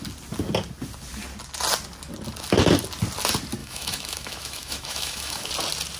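Plastic packaging crinkling and rustling as packets are handled and opened, with a louder thump about three seconds in.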